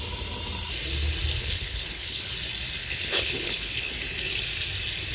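Bathroom sink faucet running steadily, its stream splashing into the basin over a hand rinsing a makeup sponge.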